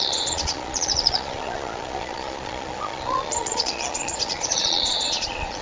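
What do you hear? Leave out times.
Songbirds singing.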